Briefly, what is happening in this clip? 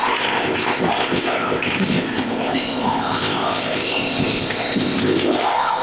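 Busy fencing competition hall: indistinct voices from around the venue, with frequent short knocks and clicks from bouts on neighbouring pistes.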